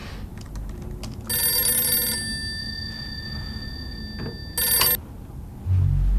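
Desk telephone bell ringing twice, a long ring and then a shorter one, with its tones hanging on between rings. A low pulsing bass starts up near the end.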